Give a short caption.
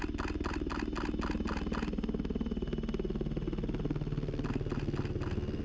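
Helicopter flying low: a loud, continuous rotor and engine drone whose low tones shift in pitch as it manoeuvres. Several short clusters of crackling clicks break in.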